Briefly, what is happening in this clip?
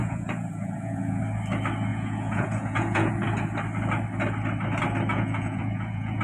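Tracked mini excavator's diesel engine running steadily under load.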